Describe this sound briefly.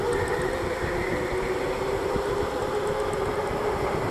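Electric go-kart motor whining steadily over the rumble of tyres and chassis on the track, the whine's pitch drifting slightly up and down with speed.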